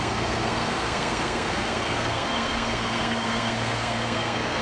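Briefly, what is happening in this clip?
Steady mechanical rumble with a low, even hum.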